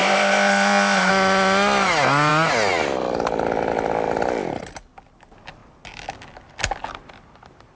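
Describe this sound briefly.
Chainsaw cutting through the remaining hinge wood to free a rigged limb.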